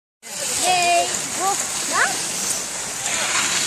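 Short, high-pitched children's calls and voices, some rising in pitch, over a steady hiss.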